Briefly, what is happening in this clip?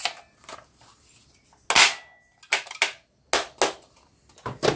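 Plastic toys clattering and being handled.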